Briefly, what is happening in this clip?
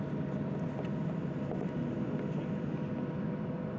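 Steady cabin drone of a Boeing 737-700 holding with its CFM56 engines at idle.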